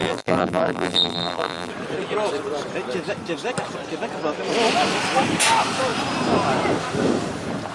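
Several voices talking at a football pitch, with a short, high referee's whistle blast about a second in. A sharp knock comes a little past halfway.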